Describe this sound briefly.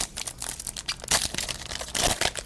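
Foil wrapper of a Topps Platinum football card pack crinkling and tearing as it is ripped open, mixed with the rustle of cards being handled.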